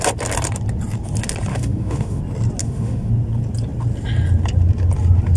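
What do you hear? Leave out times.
Crunchy rolled corn chips being chewed, with scattered crunches and a chip bag rustling now and then, over a steady low rumble.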